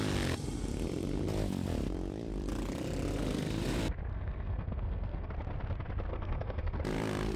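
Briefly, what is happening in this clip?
Royal Enfield Himalayan single-cylinder engines revving up and down as several motorcycles race around a dirt track, engine pitch rising and falling.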